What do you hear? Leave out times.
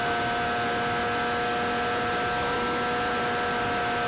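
Electric motor and propeller of an FPV forward-swept-wing RC plane running at steady throttle, heard from on board: a steady whine over a loud rush of air.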